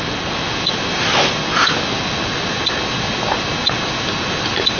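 A clock ticking faintly and evenly about once a second, with soft scratches of a pen writing on paper in between.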